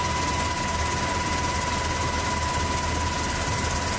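Steady noise of an MH-60 Seahawk helicopter in flight, heard from aboard, with a constant high whine over a low drone.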